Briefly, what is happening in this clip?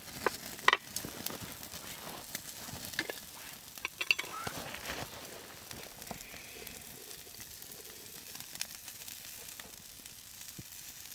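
Steak and asparagus sizzling on a wire grill rack over campfire coals, with the embers crackling.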